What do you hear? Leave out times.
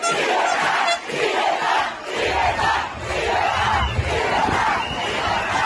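A huge crowd chanting 'Libertad!' in unison.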